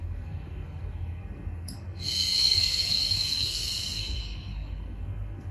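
A woman's long, forceful exhale through pursed lips, a hissing 'shh' that starts about two seconds in, lasts about three seconds and fades away, as the abdominal muscles are pulled in toward the spine in a Pilates breathing exercise. It sounds over a steady low hum.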